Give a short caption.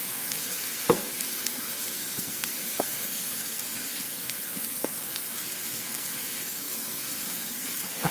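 Julienned ginger sizzling in oil in a nonstick frying pan as it caramelizes, stirred with a spatula that taps and scrapes the pan now and then.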